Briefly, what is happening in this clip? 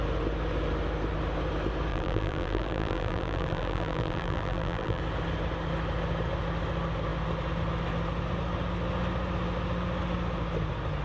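Massey Ferguson 35 tractor engine running steadily while the tractor drives slowly.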